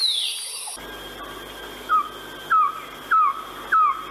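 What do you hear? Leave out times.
Philippine trogon calls over a steady high insect drone.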